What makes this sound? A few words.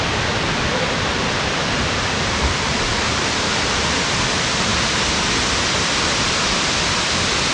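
waterfall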